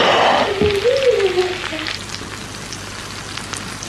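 Hot juices sizzling and crackling in a glass baking dish of roast pork loin and vegetables fresh from the oven, loudest at the start and fading to faint crackles. A short wavering tone sounds about a second in.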